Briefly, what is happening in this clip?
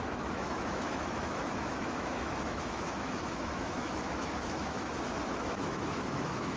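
Steady rain falling on the ground and surroundings, an even hiss of rainfall.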